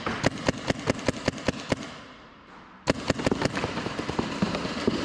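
Paintball markers firing rapid strings of sharp pops, about five a second, breaking off for about a second midway and then starting again more densely.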